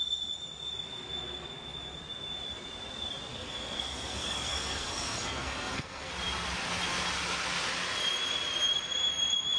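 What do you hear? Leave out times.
Metra bilevel passenger cars rolling past as the train pulls out, with a steady low rumble of the wheels.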